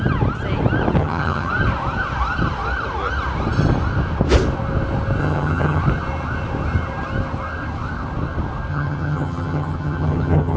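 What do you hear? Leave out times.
Emergency vehicle siren in a fast yelp.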